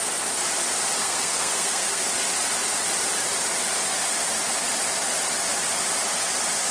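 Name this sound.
car engine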